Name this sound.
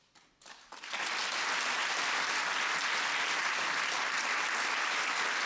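applause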